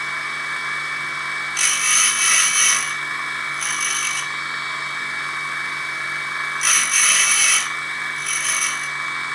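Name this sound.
tool grinder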